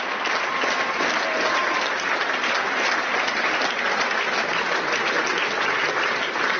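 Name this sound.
audience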